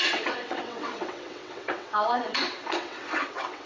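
Metal ladle stirring chopped vegetables in an aluminium pressure cooker, clanking and scraping against the pot's side in irregular knocks.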